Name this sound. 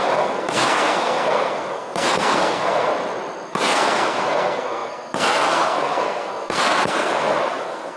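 firework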